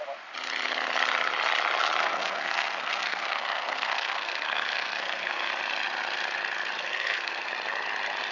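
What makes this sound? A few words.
aircraft engine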